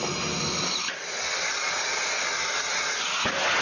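Agnikul's fully 3D-printed cryogenic rocket engine in a static test firing: a loud, steady rushing hiss of exhaust. The hiss shifts abruptly about a second in and surges louder after a sharp click near the end.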